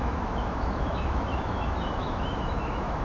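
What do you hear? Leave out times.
Small birds twittering in quick, short high chirps over a steady low rumble.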